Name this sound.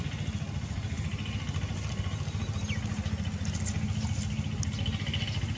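rumble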